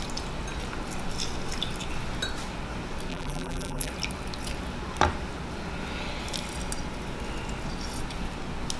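Lime halves squeezed by hand over a glass measuring cup, the juice dripping into the dressing, with scattered small ticks and one sharper tap about five seconds in.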